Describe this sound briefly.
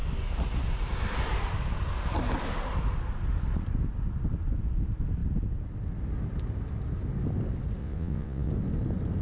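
Loud, steady wind buffeting the microphone of a camera on a moving bicycle, a constant low rumble.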